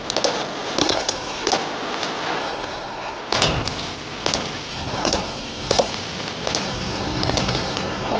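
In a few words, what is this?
rifle shots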